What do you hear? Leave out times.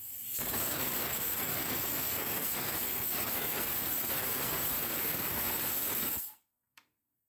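Pigeon aluminium pressure cooker whistling.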